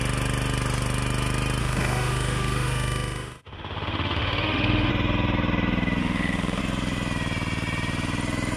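Walk-behind tractor's small engine running steadily under load while it pulls a potato digger through the soil. The sound cuts off abruptly about three and a half seconds in, and a second walk-behind tractor's engine takes over, also running steadily as it digs.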